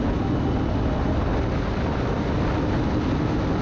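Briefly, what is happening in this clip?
Motorcycle riding at a steady speed: a steady engine drone under wind rushing over the microphone.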